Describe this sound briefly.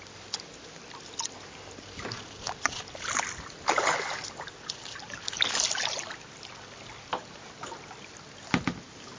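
Water splashing and trickling around a plastic kayak in irregular short bursts.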